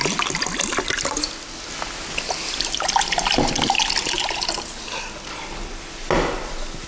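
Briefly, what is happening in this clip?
Water poured from a bottle into a glass.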